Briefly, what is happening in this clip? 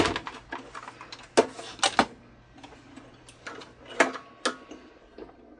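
Clicks, knocks and rattles of the plastic and metal parts of a Cricut Expression cutting machine being handled as it is taken apart and its drive belt worked off.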